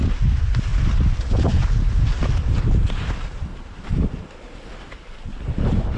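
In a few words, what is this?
wind noise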